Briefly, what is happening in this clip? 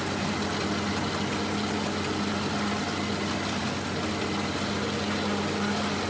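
1974 Case 1070 tractor's diesel engine running steadily under load, together with the running machinery of a Vermeer 605F round baler picking up hay.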